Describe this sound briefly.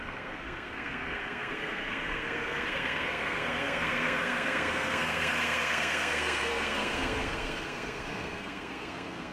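A vehicle passing close by.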